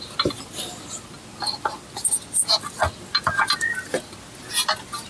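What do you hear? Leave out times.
Scattered metal clinks and knocks, a few of them sharp, as a car drive shaft is worked into its place in the gearbox.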